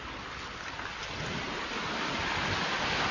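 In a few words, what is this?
ocean waves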